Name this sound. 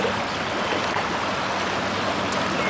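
creek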